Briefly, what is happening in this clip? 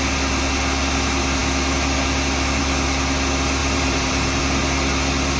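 CNC machining centre shoulder-milling hardened 1.2343 tool steel (43–46 HRC) with a Ø50-class indexable shoulder end mill at 830 rpm, cut dry with an air blast: a steady, loud cutting and spindle noise with a low hum.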